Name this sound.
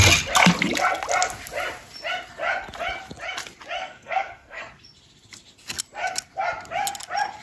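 dog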